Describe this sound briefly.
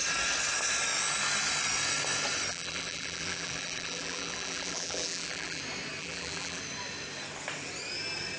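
Radio-controlled Siku Control Steyr CVT 6230 model tractor's small electric drive motor and gears whirring as it drives.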